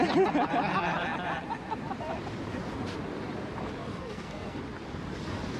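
Surf washing onto a beach, a steady rush, with wind on the microphone. A voice is loudest over the first couple of seconds.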